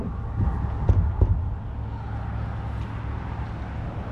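Wind rumbling steadily on the microphone, with a few knocks in the first second and a half.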